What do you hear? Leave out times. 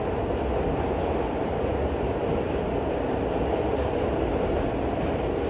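R68 subway train running between stations, heard from inside the car: a steady noise of wheels on rails and running gear, unchanging in level.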